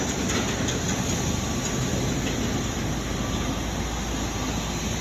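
A fuel tanker truck and road traffic passing, making a steady rumble and road noise that starts suddenly just after the beginning.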